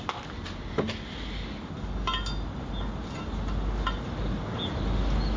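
A handful of sharp light clicks and clinks as small hand tools are handled against a steel motorcycle brake disc while its hole positions are marked out, over a steady low rumble.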